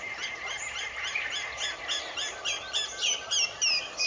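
A bird calling a long series of short, high whistled notes, about four a second, growing louder towards the end.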